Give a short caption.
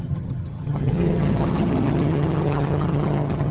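Volvo 850 station wagon's engine idling as the car rolls slowly over gravel, with tyres crunching.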